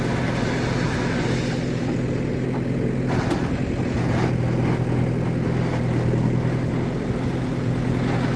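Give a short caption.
JCB 3DX backhoe loader's diesel engine running steadily under load as the backhoe bucket digs into a heap of crushed limestone, with stones scraping and clattering against the bucket.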